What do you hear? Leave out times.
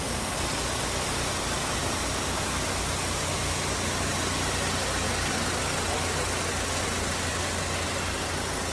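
Car engine idling steadily.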